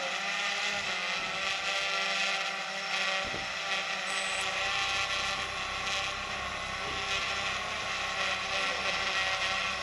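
Brushless motors and propellers of a Tarot 650 Sport quadcopter spinning at armed idle on the ground, a steady whine with an even pitch.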